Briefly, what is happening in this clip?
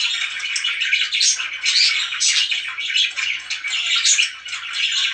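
Pet budgerigars chattering: a continuous warble full of short sharp chirps and squawks.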